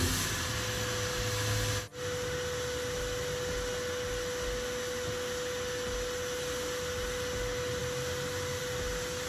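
Wet/dry shop vacuum running, a steady whine over rushing air as it vacuums a car's interior. Near the end its pitch falls as the motor is switched off and winds down.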